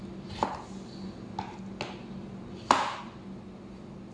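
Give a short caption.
A kitchen knife chopping a green chili on a plastic cutting board: about eight sharp, irregular knocks of the blade on the board.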